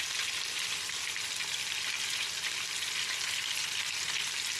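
Pieces of pike frying in oil in a frying pan: a steady sizzle with fine, continuous crackling.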